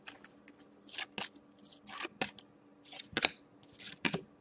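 Thick die-cut trading cards being handled and flipped through by hand, making short, irregular scrapes and sharp snaps as the card edges slide past one another.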